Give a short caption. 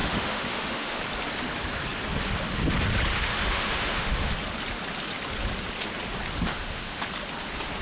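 A shallow, rocky mountain stream running.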